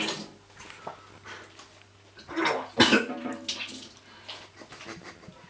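A man coughing and spluttering over a kitchen sink, choking on a mouthful of dry ground cinnamon, in short bursts: one at the start and two close together near the middle.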